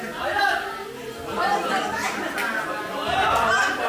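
Chatter: several people talking at once, one voice over a microphone.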